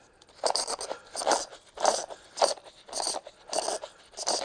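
Used oil filter cartridge being tugged and twisted loose from its snap-in seat in the oil filter housing lid, making a run of short rubbing, scraping noises about two a second.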